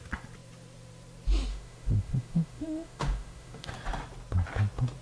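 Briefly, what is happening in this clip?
Hard plastic toploader card holders clicking and knocking softly as they are handled and set down on a table mat, a few separate clicks spread through.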